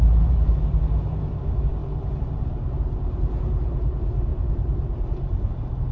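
Steady low road and engine rumble of a car driving at highway speed, recorded from inside the car by a dashcam.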